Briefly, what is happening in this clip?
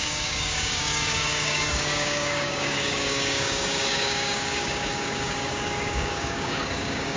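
Electric motor and propeller of a radio-controlled floatplane whining steadily in flight.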